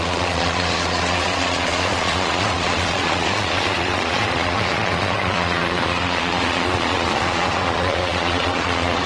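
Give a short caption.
Several racing trucks' turbodiesel engines running hard at speed, a continuous engine drone whose pitch shifts in steps as the trucks change gear and come off the throttle.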